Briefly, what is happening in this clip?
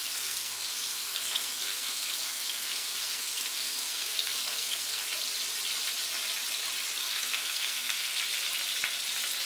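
Two whole sarpunti fish shallow-frying in hot oil in a pan: a steady high sizzle with fine crackling throughout.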